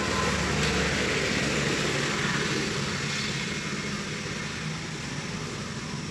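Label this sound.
ambient noise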